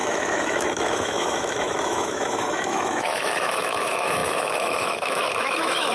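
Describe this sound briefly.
Ball-bearing wheels of a rolimã cart rolling down an asphalt road: a steady, gritty rolling rumble.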